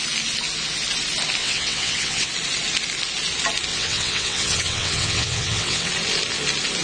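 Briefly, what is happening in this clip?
Marinated chicken pieces and a whole fish sizzling steadily in an oiled grill pan, a continuous high frying hiss.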